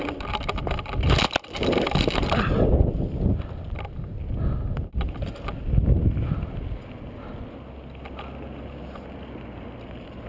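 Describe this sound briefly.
Mountain bike rolling fast down a dirt trail: tyre noise on dirt and gravel with the rattles and knocks of the bike over bumps, under a rumble of wind on the camera microphone.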